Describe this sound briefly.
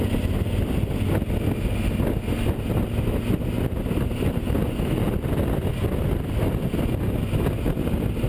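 Yamaha XT1200Z Super Ténéré's parallel-twin engine running as the motorcycle rides along city streets, heard through steady wind rumble on an action camera in an open-backed housing.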